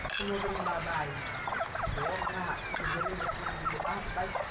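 Chickens clucking in many short, repeated calls.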